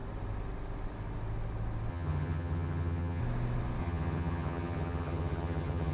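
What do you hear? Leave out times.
Mercedes 608D truck's diesel engine running under way, with steady engine drone and road noise.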